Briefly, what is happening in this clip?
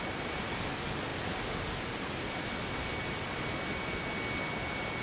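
Handmade turbojet engine running at a steady speed.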